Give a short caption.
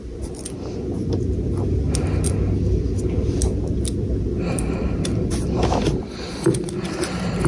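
Small Taurus TH9 pistol parts being worked by hand during reassembly: light clicks and scraping.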